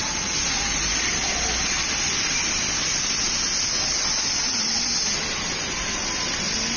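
Steady high-pitched hiss of outdoor ambience, with a slight change in its upper part about two-thirds of the way through.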